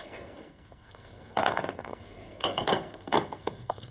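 Hard plastic clicks and knocks as the i-mop scrubber's round scrub brushes are pushed and twisted onto their drive hubs. There is one sharp knock about one and a half seconds in, then a short cluster of clicks and one more knock over the following two seconds.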